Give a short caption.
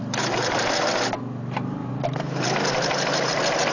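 Singer Tempo 20 electric sewing machine stitching zigzag through denim, its needle beating rapidly.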